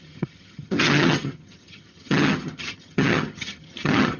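Heavy blows pounding on an apartment door, four of them roughly a second apart after a single sharp click: police trying to force their way in during a drug raid.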